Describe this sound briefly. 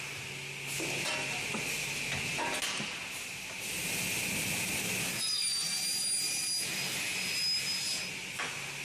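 Automatic aluminium corner connector cutting saw running in its repeating cycle.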